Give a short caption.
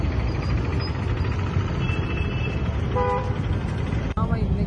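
Street traffic: engines of cars and motor scooters running and passing, with voices in the background.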